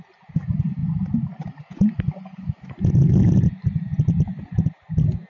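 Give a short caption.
Underwater sound through a submerged camera: choppy low rumbling and gurgling of water moving around the camera.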